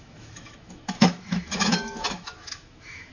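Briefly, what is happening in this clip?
Aluminium pressure cooker clinking and knocking against the metal pan support of a gas stove as it is handled.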